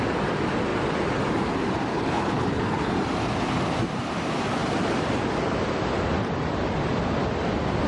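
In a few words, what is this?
rapids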